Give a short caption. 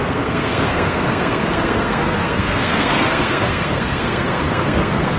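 Small waves washing onto a sandy shore in a steady wash.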